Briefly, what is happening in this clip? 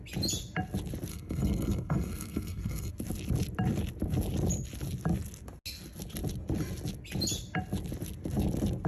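A pestle mashing and scraping fried potato in a ribbed mortar bowl.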